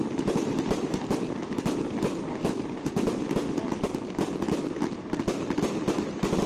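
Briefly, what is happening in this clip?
Aerial fireworks launching and bursting in a nonstop barrage: a dense, steady stream of sharp bangs and crackles with no pause.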